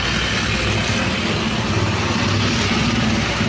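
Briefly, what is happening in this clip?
Street traffic with a vehicle engine running close by, its pitch swelling a few times as it pulls away.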